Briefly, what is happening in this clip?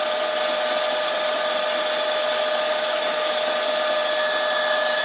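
Large engine lathe spinning a bronze hex bar in its chuck.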